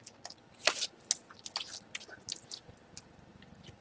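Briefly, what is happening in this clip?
Blue glitter slime being squeezed and stretched by hand, giving faint, irregular wet clicks and squelching pops.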